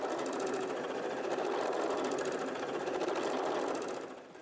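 Janome sewing machine running at speed, its needle stitching rapidly through layered quilted cotton to sew a seam. It starts abruptly and slows to a stop near the end.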